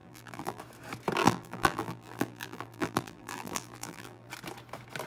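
Stiff plastic blister packaging being handled, crackling with irregular sharp clicks.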